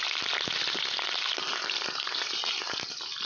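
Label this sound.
frying oil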